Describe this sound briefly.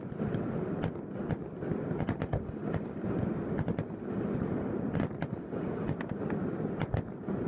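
Fireworks display: aerial shells bursting in quick, irregular succession.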